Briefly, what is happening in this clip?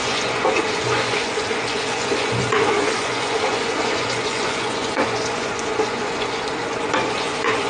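Dried shredded beef frying in oil with onions and tomato in a frying pan, a steady sizzle, stirred with a spatula that knocks and scrapes against the pan at irregular moments.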